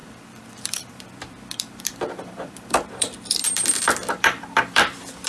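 A run of sharp metallic clicks and clinks, sparse at first and busier from about one and a half seconds in, as a clip remover works the retaining clip off the plug of an Elzett lock cylinder and the metal parts are set down on a wooden desk.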